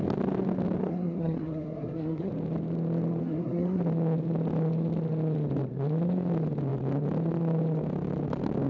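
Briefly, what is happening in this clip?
VW Beetle's air-cooled flat-four engine running hard at high revs, heard from inside the stripped, roll-caged cabin.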